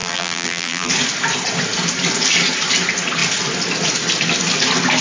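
Kitchen faucet running in a steady stream, the water splashing over and through the layers of a split leek as it is rinsed clean of soil.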